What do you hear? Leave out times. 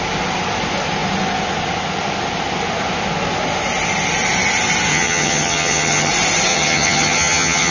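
Machinery of a small-fish frying production line running.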